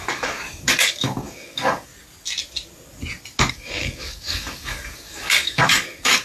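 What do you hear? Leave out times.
Rotary cutter rolled through fabric against an acrylic ruler on a cutting mat.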